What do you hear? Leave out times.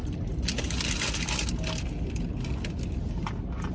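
Food and its paper wrapping being handled while eating.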